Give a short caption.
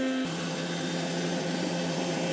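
Electric mixer grinder (mixie) running at speed, wet-grinding coconut, green chilli and water into chutney. It is a loud, steady motor whine.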